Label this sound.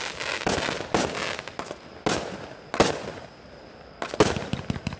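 fireworks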